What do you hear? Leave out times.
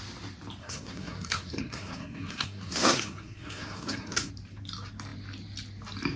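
A person eating curry with roti: chewing and biting, with irregular crunches and clicks, over a steady low hum.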